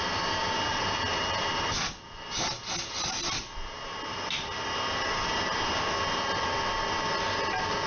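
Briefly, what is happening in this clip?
Metal lathe machining an alloy wheel's center bore, running with a steady whine.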